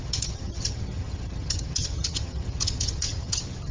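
Calculator keys being pressed: a faint, irregular run of about ten light clicks.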